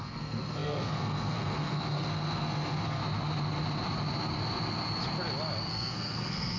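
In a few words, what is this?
turbocharger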